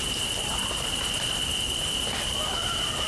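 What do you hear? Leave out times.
Forest ambience: a steady high-pitched insect drone with a few short, sharp bird chirps.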